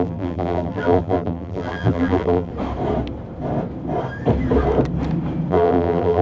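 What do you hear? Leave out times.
A train running along the rails, heard from on board: a continuous rumble of wheels on track with irregular clicks and clatter.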